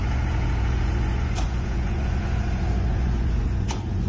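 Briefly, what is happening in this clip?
82 kVA diesel generator set in a soundproof canopy being started.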